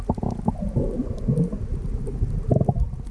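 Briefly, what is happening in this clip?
Underwater sound picked up through an action camera's waterproof housing.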